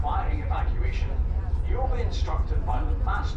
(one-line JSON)
{"title": "Oban, UK - Ferry from Oban to Craignure", "date": "2016-09-19 11:01:00", "description": "Safety announcements in English and Gaelic on the ferry from Oban to Craignure (Mull), with some background chatter. Recorded on a Sony PCM-M10.", "latitude": "56.41", "longitude": "-5.48", "altitude": "5", "timezone": "Europe/London"}